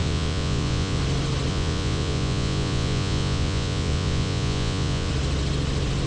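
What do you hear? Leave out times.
Helicopter in flight: loud, steady engine and rotor noise with a strong low hum that does not change.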